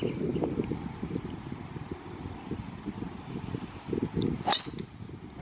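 A golf club striking a ball on a tee shot: one sharp crack nearly four and a half seconds in. Wind rumbles on the microphone throughout.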